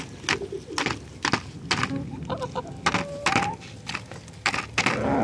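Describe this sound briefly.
Hens clucking while pecking food from an aluminium pie tin, beaks tapping sharply and often on the tin.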